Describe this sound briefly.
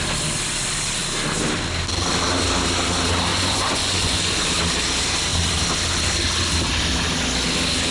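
Pressure-washer lance blasting a high-pressure water jet onto block paving, a steady hiss of spray as it strips moss and weeds from the joints, with a low steady drone of the machine underneath.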